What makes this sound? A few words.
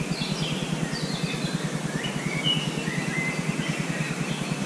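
birds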